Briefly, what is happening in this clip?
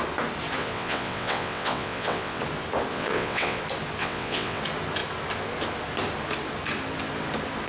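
Wooden masher pounding chopped pineapple in a cloth strainer to mash it for juice.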